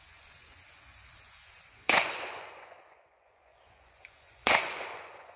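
Two shots from a Smith & Wesson M&P Shield 9mm pistol, about two and a half seconds apart, each trailing off in a short echo.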